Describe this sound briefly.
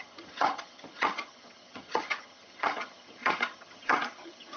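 Knife chopping on a wooden cutting board.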